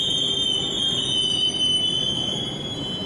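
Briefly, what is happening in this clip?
DB Intercity 2 double-deck train rolling slowly along the platform, its wheels or brakes giving a steady high squeal over a low rumble.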